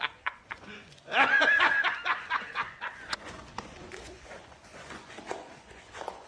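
A man's rapid, rhythmic laughter from a meme sound clip, fading out about half a second in. A loud, short, pitch-bending voice follows about one and a half seconds in, then fainter scattered rustles and taps.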